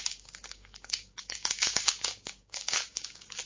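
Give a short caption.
Foil-lined plastic protein-bar wrapper crinkling and tearing as it is pulled open by hand.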